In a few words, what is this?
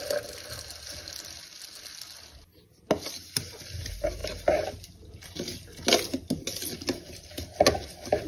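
spoon stirring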